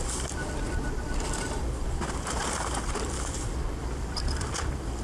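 Building demolition by an excavator: clusters of crashing and clattering as wood and debris break and fall, over a steady low rumble of the machine.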